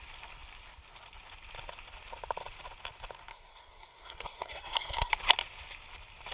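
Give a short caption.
Lapierre Spicy full-suspension mountain bike descending a dirt forest trail at speed: tyres rolling over dirt and stones.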